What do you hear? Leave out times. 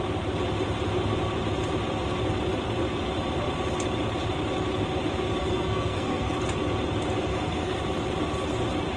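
KiHa 120 diesel railcar's engine idling steadily while the train stands at a station, heard from inside the car, with an even hum that does not change pitch.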